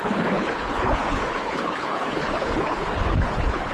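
Shallow stream water running steadily over a riffle, with a couple of brief low thumps, the clearest about three and a half seconds in.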